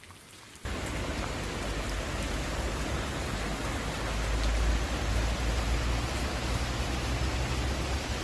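A small stream rushing and splashing over rocks, a steady rush of water that starts abruptly about half a second in after a quieter moment.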